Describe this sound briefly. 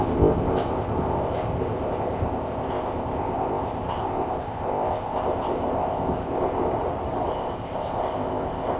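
Siemens C651 metro train heard from inside the car, running as it pulls out of a station and along the line: a steady rumble of wheels and running gear with scattered clicks from the track.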